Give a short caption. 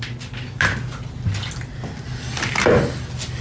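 Small cue-repair lathe running with a steady hum while a cue shaft is wet-sanded on it.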